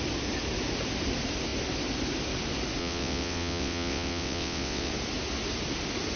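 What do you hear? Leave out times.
Merced River whitewater rushing below the trail as a steady, unbroken noise.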